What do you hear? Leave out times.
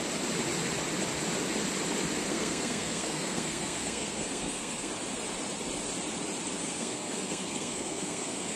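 A large seasonal waterfall running in spate with snowmelt, its water falling free down a cliff in a steady, even rush.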